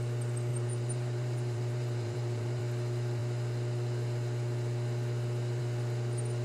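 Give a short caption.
Metal lathe running steadily at its slowest speed, about 70 RPM, with a low, even hum, as a chambering reamer cuts a .308 Winchester chamber in a rifle barrel.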